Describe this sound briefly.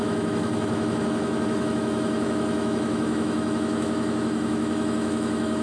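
Heavy diesel engine idling steadily at constant speed, likely the wheeled crane's engine powering its hydraulics while it lifts precast concrete elements.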